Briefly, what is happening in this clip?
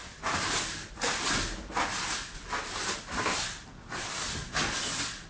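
Cleaning by hand.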